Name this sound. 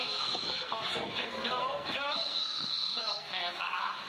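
dinosaur costume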